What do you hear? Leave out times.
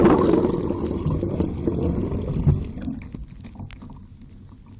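Water pouring into a sink, heard through a phone held in and under the water: a continuous rushing with a steady low hum.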